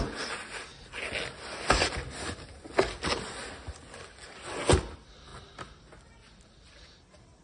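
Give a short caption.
A white foam packing sheet being pulled out of a cardboard box, scraping and rustling against the cardboard with a series of sharp knocks.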